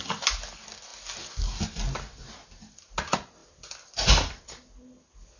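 Plastic wax-melt clamshell packs handled and set down on a tabletop: scattered light clicks and knocks, the loudest about four seconds in.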